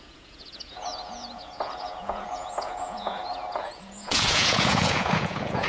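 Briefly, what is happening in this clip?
Small birds chirping in the open.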